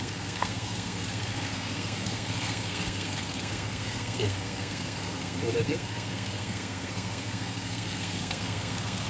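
Pasta, tuna, tomato and basil cooking in a frying pan and stirred with a wooden spoon, with a soft frying sizzle under a steady low hum.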